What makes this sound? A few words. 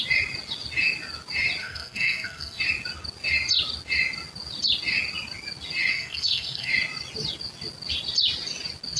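tap water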